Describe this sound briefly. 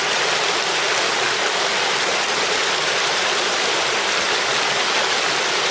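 A small mountain stream rushing over rocks close by.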